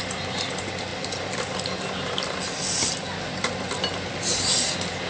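Eating sounds at a bowl of chicken noodles: light clicks of a fork against the bowl, with two short hisses about three seconds in and near the end, over a steady low hum.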